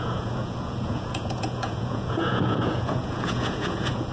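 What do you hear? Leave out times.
Commodore 6400 daisy wheel printer feeding paper: scattered light mechanical clicks.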